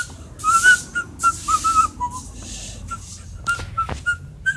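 A person whistling a string of short notes that hop up and down in pitch, with breathy rushes of air among them.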